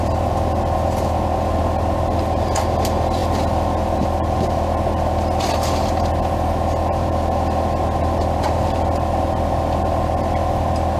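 A steady low mechanical hum with a few light clicks and knocks.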